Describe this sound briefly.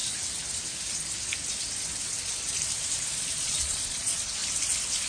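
Steady rain, with water pouring and splashing through the cups of a copper rain chain: a continuous hissing wash with a few faint drip ticks.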